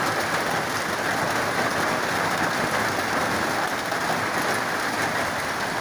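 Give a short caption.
Steady rain falling, heard from beneath the edge of a corrugated metal roof, an even unbroken hiss with no letup.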